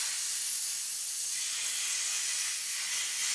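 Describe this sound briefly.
Plasma cutter arc cutting a welded-on steel leaf spring pad off an axle tube.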